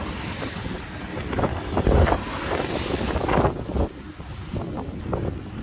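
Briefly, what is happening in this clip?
Wind buffeting the microphone of a camera riding along on a moving e-bike.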